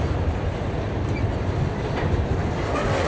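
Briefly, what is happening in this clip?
Freight train of tank wagons rolling past close by: a steady rumble of steel wheels on rail with repeated clacking as wheels cross rail joints.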